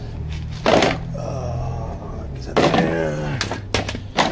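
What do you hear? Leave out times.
Metal hand tools clattering and clinking as they are put away into a toolbox, an irregular run of sharp knocks, some left ringing.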